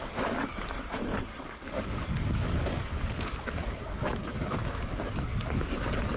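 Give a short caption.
Mountain bike descending rough, muddy singletrack: tyres and frame rattling over dirt, roots and rocks, with wind on the microphone and the rear freehub ticking fast in stretches while coasting.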